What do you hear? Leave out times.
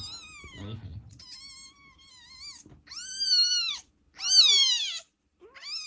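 Kittens mewing.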